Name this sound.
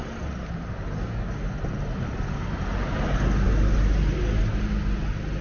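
car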